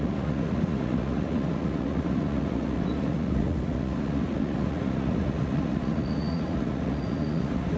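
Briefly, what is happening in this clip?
Running noise inside the motor car of a JNR 115 series electric train, a steady loud rumble of wheels on rail with the traction motors and gearing.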